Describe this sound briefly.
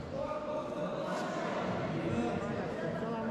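Indistinct voices of coaches and spectators echoing in a large sports hall, with a few short thuds of fighters on the mats.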